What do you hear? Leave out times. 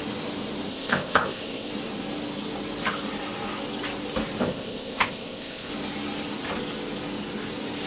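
Dishes clinking and clattering at a kitchen sink.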